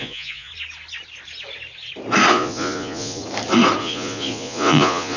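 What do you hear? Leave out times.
A man gasping and panting for breath, the gasps partly voiced.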